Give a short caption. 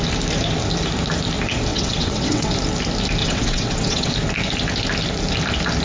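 Pork belly cubes frying in their own rendered fat in a stainless electric skillet: a steady sizzle with many small crackling pops, as metal tongs turn the pieces.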